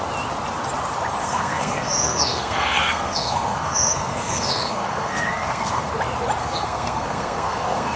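Several short, high bird chirps and sweeps, with a brief buzzy trill about two and a half seconds in, over a faint steady outdoor hiss.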